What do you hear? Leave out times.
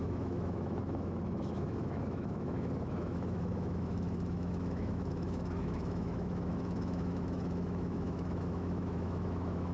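Piston-engined light helicopter's engine and rotors running, heard from inside the cabin as a steady low drone.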